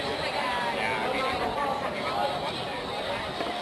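Indistinct voices of people talking, a steady mix of chatter.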